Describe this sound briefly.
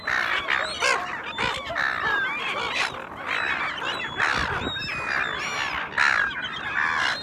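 A flock of silver gulls calling without a break, many harsh squawking calls overlapping one another.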